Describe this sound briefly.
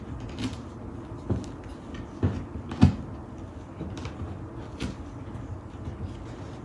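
A few scattered soft knocks and clicks over a low steady room background.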